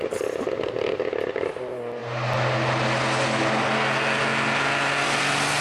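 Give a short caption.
Peugeot 208 Rally4 rally car's turbocharged three-cylinder engine pulling hard, its pitch climbing and dropping back in steps as it shifts through the gears, over several passes cut together.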